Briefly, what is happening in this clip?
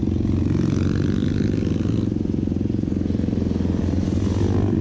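Honda XR650 single-cylinder four-stroke dirt bike engine running under way. Its note rises and falls with the throttle as the bike pulls off and rides along.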